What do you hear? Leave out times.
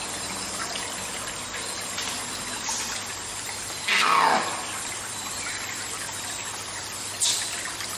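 Monkey screams.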